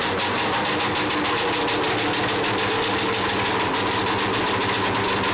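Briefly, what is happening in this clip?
Yamaha SRX 700 snowmobile's three-cylinder two-stroke engine idling loud and steady.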